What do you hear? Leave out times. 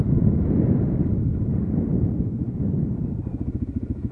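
Motorcycle engine revving.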